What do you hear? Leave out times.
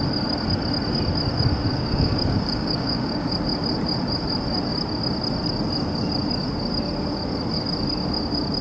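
Insects chirping in a steady, fast-pulsing high trill, with the low rumble of a taxiing Boeing 747-400F's jet engines underneath.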